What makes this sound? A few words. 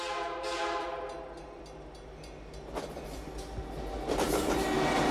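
train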